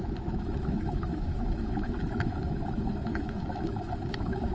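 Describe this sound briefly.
Underwater noise heard through a GoPro's waterproof housing on a reef dive.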